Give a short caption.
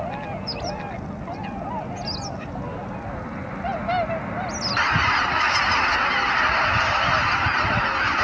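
Scattered single calls of waterfowl.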